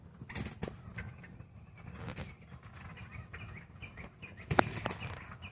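Wild turkey jakes fighting, their wings beating in scattered sharp slaps, the loudest a pair about four and a half seconds in, with a faint run of short high notes between.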